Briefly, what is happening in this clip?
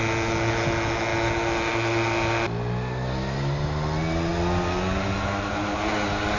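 1981 Honda Motocompo's 49 cc two-stroke single-cylinder engine, just started on choke.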